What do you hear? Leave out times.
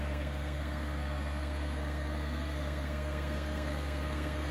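Diesel engine of an IMER Mover 270 D EVO screed conveyor running steadily.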